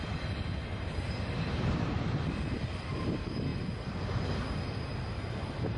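Double-stack container train rolling steadily across a steel girder bridge: a continuous rumble of wheels on rail and bridge steel, without breaks or sharp impacts.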